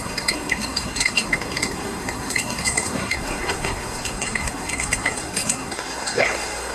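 Small bells on hunting hounds' collars jingling faintly and irregularly as the dogs move through the scrub. A short rising call comes near the end.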